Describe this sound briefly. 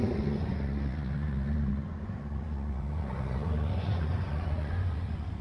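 Diesel truck engine idling with a steady low rumble.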